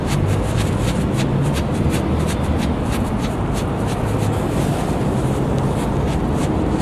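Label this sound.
firework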